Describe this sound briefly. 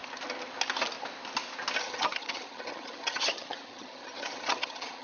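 Rotary cup-filling machine running on a dairy line: irregular clicks and clacks over a steady hum as plastic cups are handled and filled.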